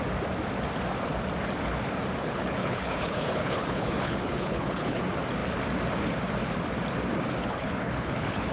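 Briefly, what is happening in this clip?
Wind rushing across the microphone over choppy water on a shipping strait, a steady noisy wash with no speech.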